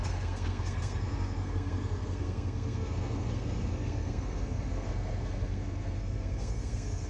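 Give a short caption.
Diesel-hauled Bangladesh Railway passenger train approaching and passing close by: a steady low engine rumble with rail and wheel noise, growing louder as the coaches come alongside.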